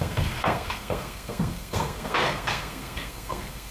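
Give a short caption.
Footsteps along a hallway.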